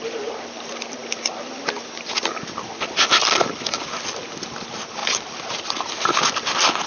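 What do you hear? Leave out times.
Irregular light clicks, taps and knocks with no regular rhythm.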